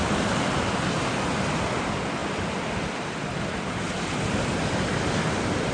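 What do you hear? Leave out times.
Ocean surf washing up a flat sandy beach.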